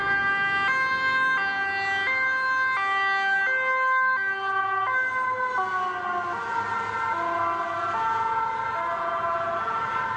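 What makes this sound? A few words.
ambulance siren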